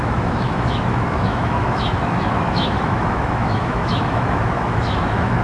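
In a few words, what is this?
bird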